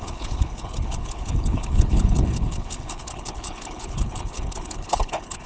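A ride on a bicycle carrying a camera: wind buffets the microphone as a low, uneven rumble, with a quick run of small clicks and rattles from the bike rolling over the lane.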